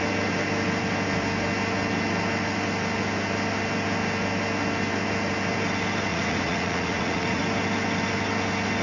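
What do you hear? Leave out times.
Metal lathe running at a steady speed, its spindle and four-jaw chuck turning with an even machine hum made of several steady tones, with no change in speed.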